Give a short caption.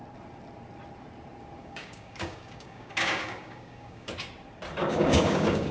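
Kitchen appliance doors being handled: a wall-oven door swung open and a refrigerator's freezer drawer pulled out.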